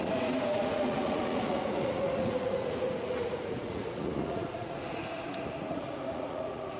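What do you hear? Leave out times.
Tobu 20050-series electric commuter train pulling in and braking to a stop.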